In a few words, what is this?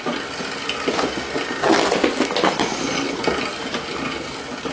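knocking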